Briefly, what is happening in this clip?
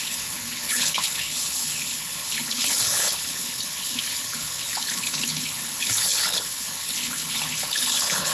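Kitchen faucet running into a stainless steel sink as conditioner is rinsed out of hair bundles held under the stream.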